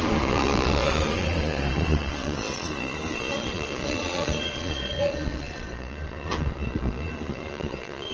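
Amtrak Superliner passenger cars rolling slowly past, wheels rumbling over the rails with thin high squeals as the train slows for its stop. A single sharp click about six and a half seconds in.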